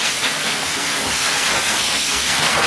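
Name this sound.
pet dryer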